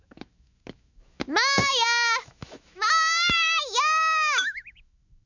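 High-pitched girls' voices calling out twice, long and drawn out. The second call is held for over a second, with a dip in pitch partway through.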